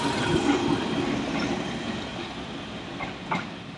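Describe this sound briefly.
Izuhakone Railway 3000-series electric train pulling out and accelerating past. Its motor whine rises in pitch and the wheels click over the rail joints.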